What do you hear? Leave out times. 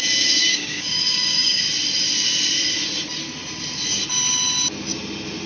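Bandsaw cutting a thin plywood handle blank in short passes.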